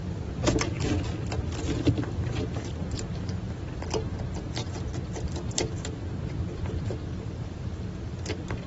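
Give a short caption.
Bearded dragon biting into and chewing a salad of leafy greens and chopped vegetables: faint, irregular crisp clicks and crunches, coming in small clusters.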